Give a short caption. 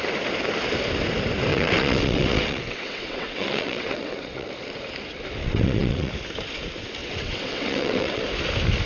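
Wind rushing over an action camera's microphone as a skier goes downhill, with the hiss and scrape of skis on packed snow.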